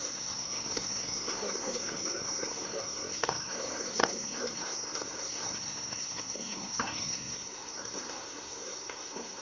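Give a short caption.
Crickets trilling steadily in the night air, with scattered footsteps and small clicks over them.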